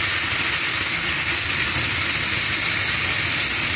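Chopped onion, garlic and grated tomato frying in hot oil in an aluminium caldero, a steady sizzle.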